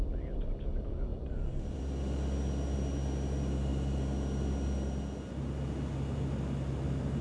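Aircraft engines droning steadily, heard from inside the cabin of a search plane, with a faint high whine above the low hum.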